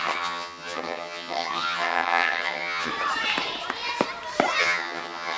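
A schoolyard full of children shouting, calling and chattering as they run and play, many high voices overlapping. Two short sharp clicks stand out a little past the middle.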